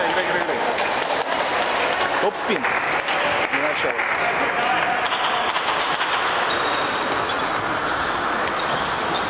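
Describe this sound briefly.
Table tennis rallies: the ball clicking off bats and the table, over the steady chatter and shouts of a crowded, echoing sports hall.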